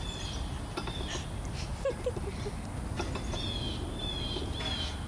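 Outdoor ambience: a steady low rumble with repeated short, high chirps, and one brief loud call about two seconds in.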